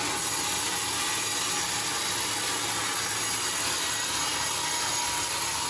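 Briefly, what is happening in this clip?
Homemade band sawmill running steadily as its blade cuts through a teak log.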